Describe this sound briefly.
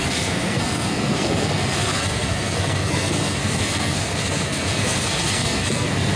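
Open steel freight wagons rolling past at close range, wheels clattering over the rail joints.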